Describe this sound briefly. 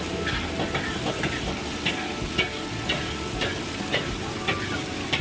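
Oil frying in a wok with a steady sizzle.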